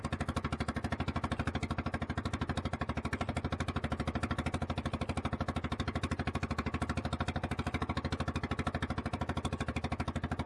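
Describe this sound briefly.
Outrigger fishing boat's engine running steadily at trolling speed, with an even, rapid pulsing beat.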